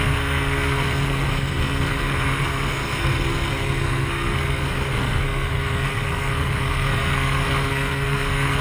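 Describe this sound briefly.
Wind rushing over a camera on a moving motorcycle at highway speed, with the bike's engine running steadily underneath at a near-constant pitch.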